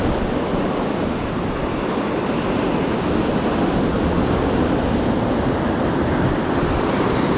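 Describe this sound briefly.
Sea surf breaking on a rocky shore, mixed with strong gale wind buffeting the microphone: a steady rushing noise with no separate events.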